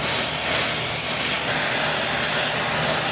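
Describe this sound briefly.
Gas torch flame hissing steadily as it is played over a copper transmission-line flange to heat it for soldering.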